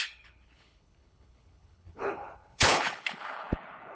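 A Marlin 1895 lever-action rifle in .45-70 Government fires one loud shot about three seconds in, followed by a long echoing tail. Near the start, a metallic clack as the lever is worked to chamber the next round.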